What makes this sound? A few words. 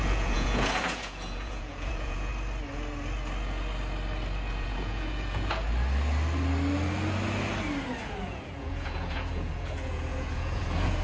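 garbage truck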